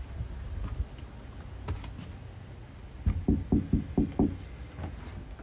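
A run of about five dull knocks in quick succession, a little over three seconds in, over a low steady hum, with a couple of single clicks earlier.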